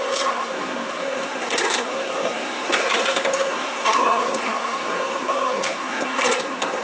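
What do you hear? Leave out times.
Hitachi hydraulic excavator running with a steady whine that sags briefly a few times under load.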